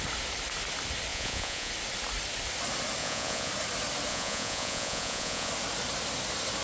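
Footsteps on a gravel track, about one every half to one second. About two and a half seconds in they give way to the steady rush of a small mountain stream running over rocks.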